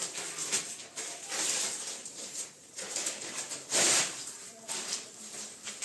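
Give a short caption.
Rustling and crinkling of red covers as they are shaken out and folded, with several sharp flaps and crackles scattered through it.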